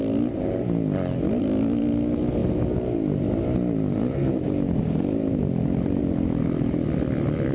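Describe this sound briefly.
Honda CRF450R's single-cylinder four-stroke engine revving hard, its pitch repeatedly rising and falling as the rider accelerates, shifts and rolls off the throttle, heard from on the bike.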